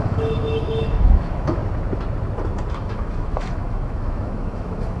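TVS Apache RTR 160's single-cylinder engine and exhaust running at low speed as the motorcycle rolls slowly, a steady low rumble with a brief louder surge about a second in. A short steady beep, like a horn, sounds near the start.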